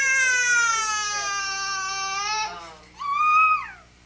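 A high-pitched voice holding one long unbroken cry that slowly falls in pitch for nearly three seconds. A shorter, higher cry follows, rising and falling, before the end.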